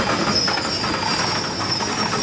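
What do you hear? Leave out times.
Wheels of slow-moving passenger cars squealing against the rails on a curve, a steady high squeal that wavers in pitch and strength, over the rolling rumble of the cars.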